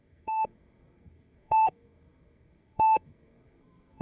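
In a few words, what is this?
heart monitor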